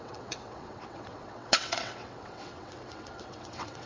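Scattered sharp clicks and knocks from a rider fastening a helmet buckle and getting onto a road bicycle, the loudest about one and a half seconds in, then lighter ticking as the bike rolls away over concrete.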